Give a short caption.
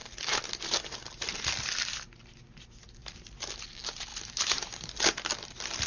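Foil trading-card pack wrappers crinkling as packs are ripped open and handled by hand, in irregular bursts with short pauses between them.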